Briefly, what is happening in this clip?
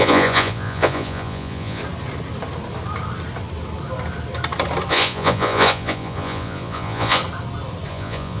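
Irregular plastic clicks and knocks from an Epson L210 printer's scanner unit and casing as they are handled and lifted open by hand.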